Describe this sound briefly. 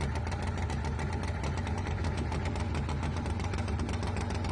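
Tecumseh V-twin engine on a racing lawn mower running steadily, firing out of a short open exhaust pipe.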